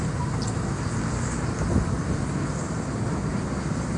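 Steady low outdoor rumble with no distinct events: the background noise of the street below, heard from high up on a building.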